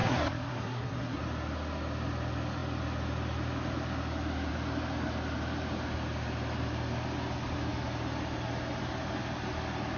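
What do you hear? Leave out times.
Lamborghini Gallardo Spyder's V10 engine idling steadily.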